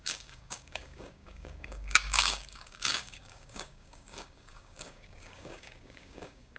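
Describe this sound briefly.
Close-miked eating sounds: fingers mixing rice and chicken curry on the tray.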